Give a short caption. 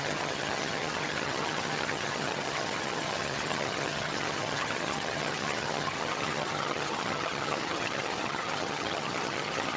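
Stream water rushing over rocks, a steady, even wash of water.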